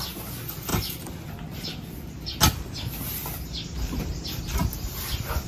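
Mason's trowel working mortar on a concrete hollow-block wall: a few sharp taps about a second and a half apart, with faint scraping between them, over a low background rumble.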